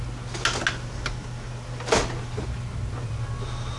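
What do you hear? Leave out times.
Molded floor carpet of a Jeep Cherokee XJ being peeled up and pulled free of the floor pan, with scattered knocks and clacks as it is worked around the shifter.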